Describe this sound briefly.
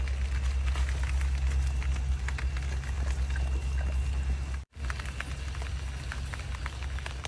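Rain falling, with many short drop ticks scattered through a steady hiss, over a steady low hum.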